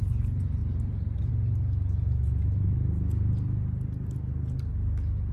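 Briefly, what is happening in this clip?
Wind buffeting the microphone.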